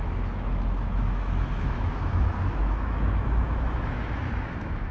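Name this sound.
train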